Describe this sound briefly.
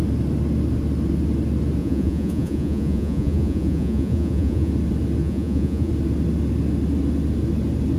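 Steady, loud low rumble inside the cabin of a Boeing 737-700 in flight after takeoff: its CFM56-7B turbofan engines and the airflow, heard from a window seat over the wing.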